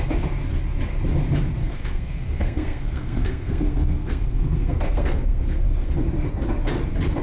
inside the Tze-Chiang Train, from Zhongli station to Taoyuan station, Zoom H4n + Soundman OKM II
Taoyuan County, Taiwan, 12 August, 15:33